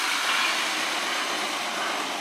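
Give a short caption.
A Van Hool coach drives close past with a loud hissing rush of engine and tyre noise.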